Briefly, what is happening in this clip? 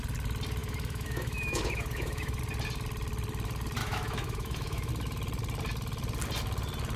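A machine running steadily: a low hum with a few steady tones above it, and scattered light clicks.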